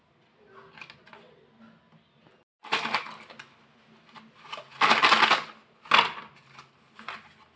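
Small cardboard slate-pencil boxes handled and opened by hand over a plastic tray: several short bursts of rubbing and scraping, the longest about five seconds in, with quieter handling between.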